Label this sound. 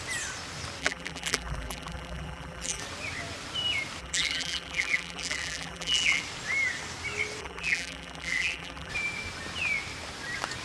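animal calls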